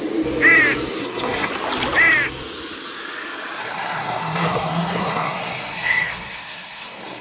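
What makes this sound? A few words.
nature ambience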